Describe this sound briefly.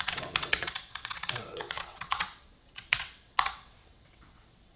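Typing on a computer keyboard.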